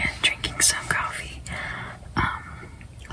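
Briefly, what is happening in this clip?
A woman whispering close to the microphone, with a few sharp clicks scattered through it.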